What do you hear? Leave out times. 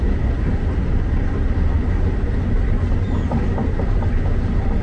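Steady low rumble of a moving escalator in a railway station, ridden up to the platform.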